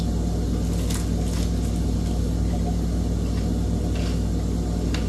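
Someone biting into and chewing sourdough toast topped with pan-fried lobster mushrooms, with a few faint crunches over a steady low hum.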